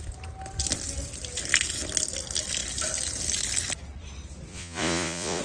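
Hands swishing tomatoes, onion, citrus fruits and green chilies around in a stainless steel bowl of water, with splashing and small knocks of produce against the bowl; near the end the water is tipped out of the bowl onto the ground.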